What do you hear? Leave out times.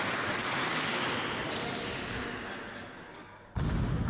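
Light taps of a table tennis ball over a hiss of hall noise that fades away.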